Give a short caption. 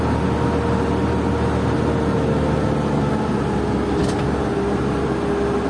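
Isuzu Elf NKR71 light truck's diesel engine running under way, heard from inside the cab together with road rumble.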